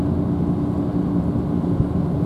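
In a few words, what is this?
cat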